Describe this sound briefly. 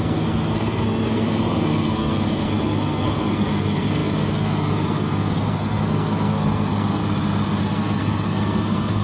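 John Deere tractor's engine running steadily under load while the tractor sits stuck in deep mud.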